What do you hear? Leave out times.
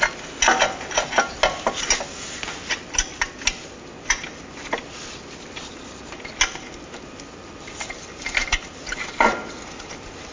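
Metal clinks and knocks from a steel catalytic converter and its exhaust clamp being handled and fitted against the exhaust manifold. The first part is quiet with only light ticks.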